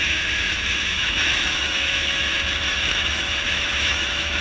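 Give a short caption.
Motorcycle riding at highway speed: a loud steady rush of wind and road noise with low buffeting, and the engine's steady whine underneath, shifting slightly in pitch a few times.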